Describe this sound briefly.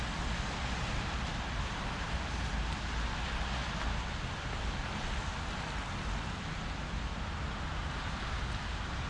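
Steady city traffic noise: cars and tyres on wet, slushy roads, with a constant low rumble.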